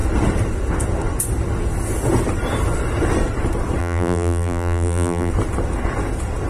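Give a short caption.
JR East electric commuter train running at steady speed, heard from inside the driver's cab: a continuous rumble of wheels on rail with running-gear noise, and a few faint clicks.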